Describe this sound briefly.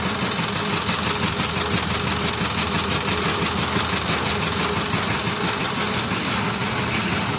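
Vibration test machine running steadily, shaking a taxi roof LED display sign, with a fast, even buzz throughout.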